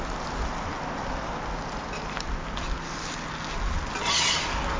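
A metal spatula scraping once across a round crepe griddle about four seconds in, over a steady low background rumble.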